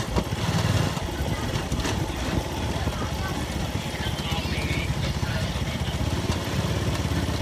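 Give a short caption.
A vehicle engine running with a steady low drone. It starts abruptly and loud, with scattered knocks and rattles over it.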